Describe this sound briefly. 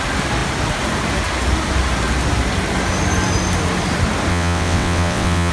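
Heavy rain pouring down as a dense, steady hiss, over the low, steady hum of motor traffic on a wet street.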